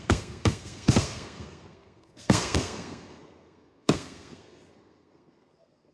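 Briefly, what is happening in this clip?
Daytime aerial fireworks shells bursting in the sky with sharp, echoing bangs.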